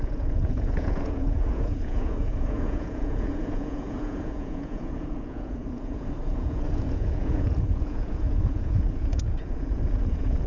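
A 2019 Commencal Meta AM 29 mountain bike rolling fast down a dirt trail: tyre noise and wind noise on the action camera's microphone, with a steady hum and a single sharp clack about nine seconds in.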